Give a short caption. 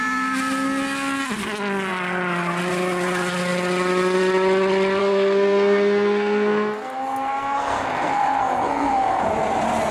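Turbocharged four-cylinder World Rally Car engines at full throttle.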